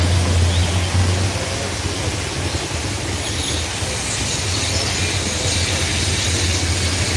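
Low, steady rumble of a vehicle engine running out of sight, dropping a little in level about a second in, with a few faint high chirps over it.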